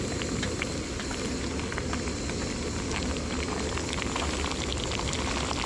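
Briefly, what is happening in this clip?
Pork pieces frying in oil in a pan on a portable butane gas stove: a steady sizzle with fine crackles as the fat renders out.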